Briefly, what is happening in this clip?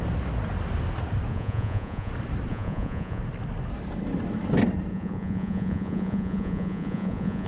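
Small motorboat's engine running under way, with a steady hum over the rush of wind and water.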